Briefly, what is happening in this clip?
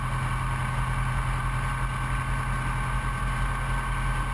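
Open-cockpit biplane's engine and propeller running steadily, heard close up from the wing.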